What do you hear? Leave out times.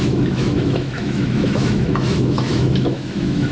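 A metal spatula scraping and clanking against a wok as meat in red wine lees is stir-fried, with many short clicks and scrapes over a steady low rumble from the wok range.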